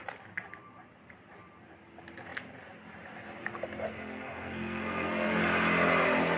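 A motor vehicle engine growing steadily louder, as if passing close by, with a few sharp clicks and knocks in the first few seconds.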